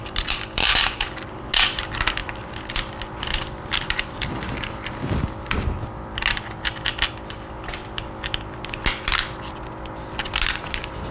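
Small metal hardware clicking and clinking as it is handled during a case-saver install: bolts, washers and nuts knocking against each other and against the parts. Two sharper knocks come about one and two seconds in, followed by scattered lighter clicks.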